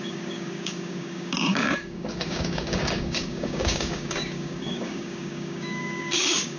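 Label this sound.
RC car motor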